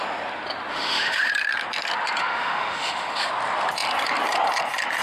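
Aerosol spray paint can being shaken, its mixing ball rattling inside in quick irregular clusters of clicks.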